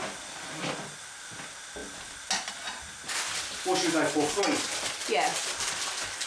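Strips of beef sizzling as they brown in a hot pan over a gas flame, with sharp clacks of a spatula against the pan near the start and about two seconds in. Louder, short pitched sounds come between about three and a half and five seconds in.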